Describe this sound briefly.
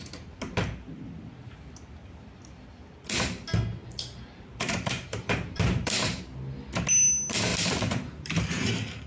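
Keys of a Litton Royal 203 manual portable typewriter being typed on.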